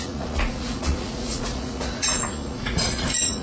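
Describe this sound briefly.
Fresh mint being muddled in a bowl: a utensil crushing the leaves and knocking against the bowl in irregular clinks and taps.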